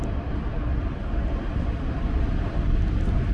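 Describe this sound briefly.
Street ambience dominated by a steady low rumble of road traffic, with a faint engine hum.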